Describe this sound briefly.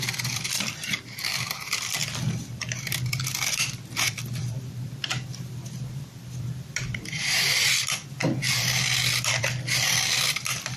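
Snap-off utility knife blade shaving curls off a hard, dried bar of 72% laundry soap.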